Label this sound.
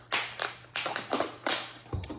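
clicks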